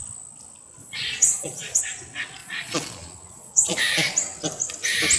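A flock of American white ibises foraging, with scattered short, low grunting calls that come thicker in the second half, mixed with brief hissy bursts and small high chirps.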